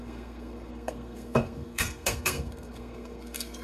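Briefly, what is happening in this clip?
A metal fork beating an egg for an egg wash in a glass measuring cup.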